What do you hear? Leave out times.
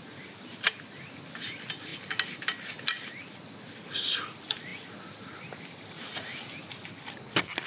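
Metal clicks and clacks of a folding camp shovel being handled and worked open, with a steady high-pitched insect call behind.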